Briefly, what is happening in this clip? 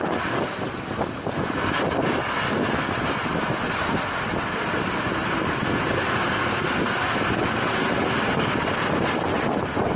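Wind rushing and buffeting on the microphone at an open window, over the running and road noise of a moving vehicle. The sound is loud and steady.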